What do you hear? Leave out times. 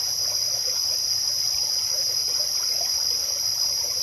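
Steady, high-pitched drone of an insect chorus in tropical forest.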